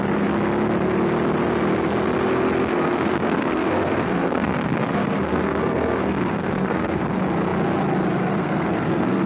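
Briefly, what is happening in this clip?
Go-kart engine running continuously as the kart laps the track, its pitch wavering gently up and down with the throttle through the corners.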